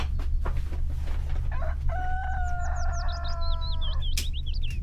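A rooster crowing once, a long call of about two seconds that sinks slightly in pitch, starting about two seconds in. Quick high bird chirps overlap it, and a few sharp clicks come at the start and near the end.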